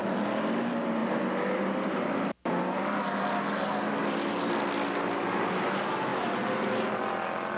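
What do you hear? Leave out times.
Pure stock race car engines running as a pack circles a dirt oval, their pitches rising and falling as the cars accelerate and lift through the turns.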